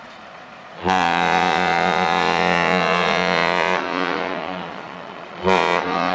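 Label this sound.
ship horn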